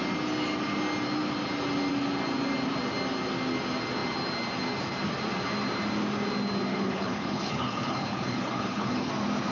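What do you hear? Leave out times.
Jet engines of a taxiing Boeing 727 airliner.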